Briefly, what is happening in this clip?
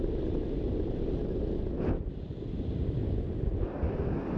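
Wind buffeting the microphone during powered paraglider flight, over the steady running of the paramotor's engine.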